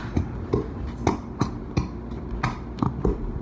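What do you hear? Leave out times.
Plastic squeeze bottle of glow-in-the-dark glue being squeezed and pumped upside down over a plastic tub.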